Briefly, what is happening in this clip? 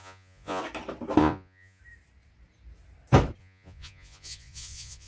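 Hand-work noises from taking a motorcycle apart: a short scraping rustle, one sharp knock.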